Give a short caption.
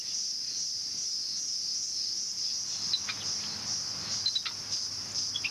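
Steady, high-pitched drone of forest insects.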